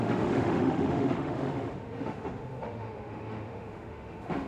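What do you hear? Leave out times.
Odakyu 3000 series electric train with totally enclosed traction motors and a Mitsubishi IGBT inverter running along the line: steady rolling noise with wheels clacking over rail joints.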